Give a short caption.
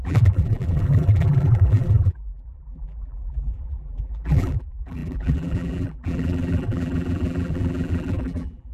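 Kawasaki STX-R 1200's two-stroke triple catching and dying over and over.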